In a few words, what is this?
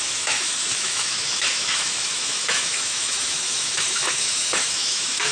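spade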